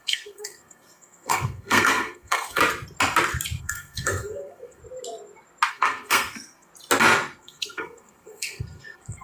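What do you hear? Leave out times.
A metal fork and spoon clink and scrape against a ceramic plate in irregular sharp clicks.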